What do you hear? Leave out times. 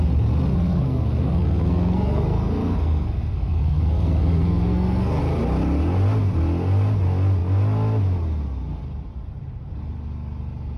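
Muscle car's engine heard from inside the cabin, running loud and accelerating, its pitch climbing and falling back several times as it pulls through the gears.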